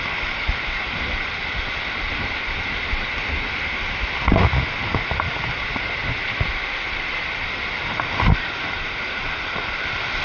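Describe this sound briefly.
Shallow, fast river water rushing steadily over cobbles in a slot canyon, close to the microphone.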